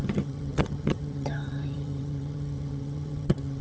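Steady low electrical hum, with a few soft clicks and a faint whisper-like sound in the first second and a half. One sharp tap about three and a half seconds in is the loudest sound.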